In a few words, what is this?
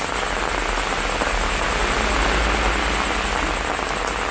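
rain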